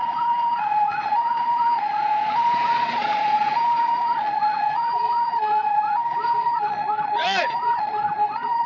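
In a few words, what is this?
siren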